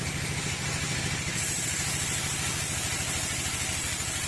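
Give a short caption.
Vertical band sawmill running steadily, its band blade cutting lengthwise through a log, over the even drone of the motor that drives it.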